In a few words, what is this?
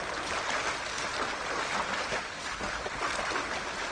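swimming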